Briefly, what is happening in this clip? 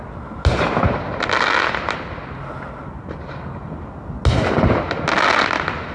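Aerial fireworks going off.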